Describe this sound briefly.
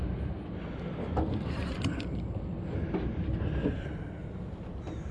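Wind buffeting the microphone over the steady low rumble of the boat's engine, with scattered clicks from the conventional fishing reel as it is cranked against a hooked fish.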